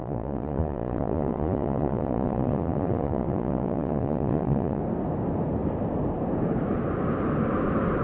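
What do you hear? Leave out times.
Rushing whitewater of a river rapid, a steady noisy wash of churning water close to the microphone.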